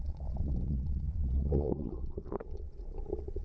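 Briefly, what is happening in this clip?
Underwater sound picked up by a camera in a waterproof housing: a muffled low rumble and gurgling of moving water, with scattered sharp crackles and clicks.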